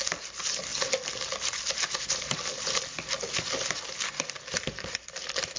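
A whisk beating a thin chickpea-flour batter in a plastic mixing bowl: a fast, steady run of short clicking strokes against the bowl.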